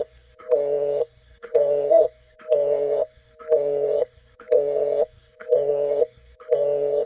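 Telephone busy signal: a steady two-tone beep about half a second long, repeating about once a second, eight times.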